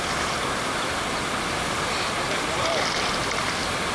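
Steady outdoor wind noise on the microphone, with a faint short voice about three seconds in and a small click just after.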